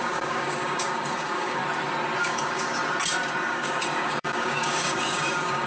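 Small clicks and taps of a tablet motherboard being prised out of its plastic frame, a few sharp ones spread through, over a steady electrical hum and hiss.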